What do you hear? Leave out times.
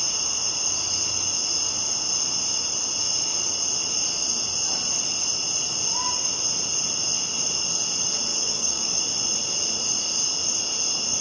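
A steady nighttime chorus of crickets trilling, with a few faint, brief calls over it.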